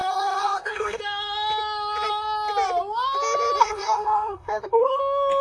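A high voice holding a long, steady 'aaah' for about three seconds, then dipping and wavering before rising into a second, higher held note near the end.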